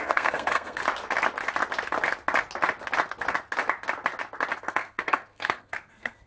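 A small group of people clapping, the applause thinning out and dying away about five and a half seconds in.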